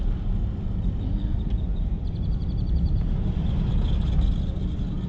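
Steady low rumble of road and engine noise inside a moving car's cabin. A faint, rapid high trill comes in about two seconds in and lasts under a second.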